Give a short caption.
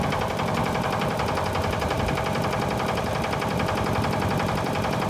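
Yanmar YC90-G walk-behind tiller's 9 hp single-cylinder diesel engine running steadily under load, driving its spinning rotary tines.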